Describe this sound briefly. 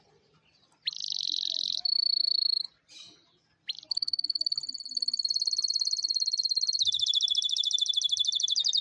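Domestic canary singing: a few short whistled phrases of held high notes.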